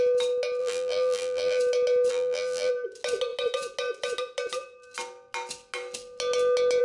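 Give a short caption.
Forged-metal double agogo bell struck rapidly with a wooden stick in a rhythmic pattern. The bell is left ringing open for stretches and muted by the holding hand for others, so its ring alternates between long and cut short.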